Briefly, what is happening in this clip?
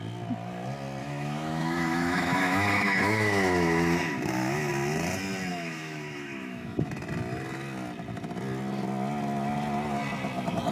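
Dirt bike engine revving and easing off under the rider.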